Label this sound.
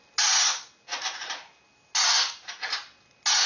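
parrot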